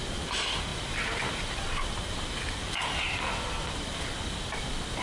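A man sniffing the air through his nose a few times, smelling cows. A faint steady high-pitched hum sits behind it.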